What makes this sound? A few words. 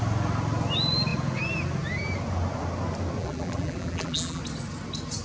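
ambient noise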